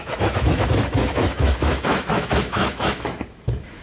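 Handsaw cutting through a wooden board, with quick, even back-and-forth strokes about four a second that stop shortly before the end.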